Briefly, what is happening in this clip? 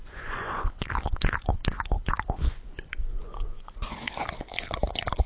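Wet mouth sounds, tongue clicks and lip smacks, made up close to a microphone through cupped hands.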